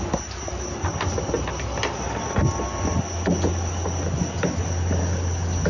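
Scattered light clicks and knocks of metal parts being handled inside a Ford Ranger's door panel during work on the door latch and handle mechanism, over a steady high-pitched whine and a low hum.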